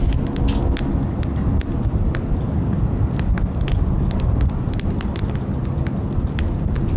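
Wood fire of split logs burning, crackling with frequent, irregular sharp pops over a steady low rumble.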